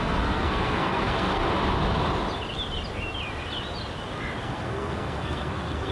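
Outdoor ambience: a steady low rumble of background noise that swells for a couple of seconds, with a few short high bird chirps between about two and four seconds in.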